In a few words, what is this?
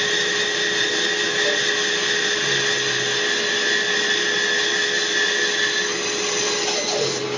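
bandsaw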